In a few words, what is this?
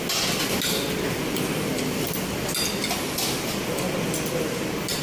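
utensils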